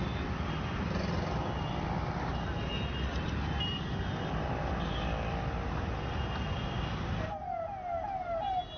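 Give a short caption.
Road traffic at a busy city intersection: car, scooter and motorcycle engines running and passing in a steady rumble. Short high-pitched tones come and go over it.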